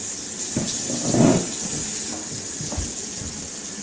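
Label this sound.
faucet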